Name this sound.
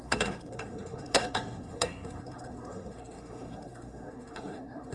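clicks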